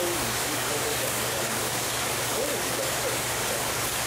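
Steady outdoor background noise with a low hum, and a few faint, short distant calls.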